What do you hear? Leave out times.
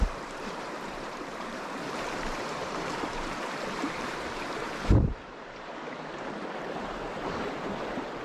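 Shallow river rapids rushing steadily over rocks.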